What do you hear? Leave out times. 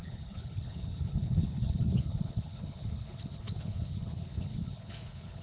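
Steady high-pitched insect drone, with a low rumble underneath and a few faint clicks.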